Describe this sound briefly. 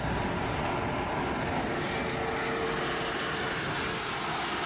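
Jet airliner's engines passing low overhead.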